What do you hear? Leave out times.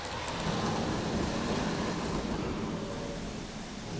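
Steady rumbling hiss of background room noise.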